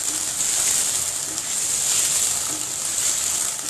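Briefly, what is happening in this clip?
Cubed potatoes dropped into hot oil in a stainless steel pot.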